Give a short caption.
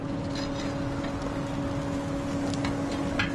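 Street ambience: a steady mechanical hum under a background din.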